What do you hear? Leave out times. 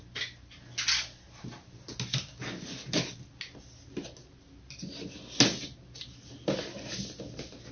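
Utility knife slitting the tape seams of a cardboard box in short, irregular scraping cuts, mixed with cardboard rustling as the box is handled.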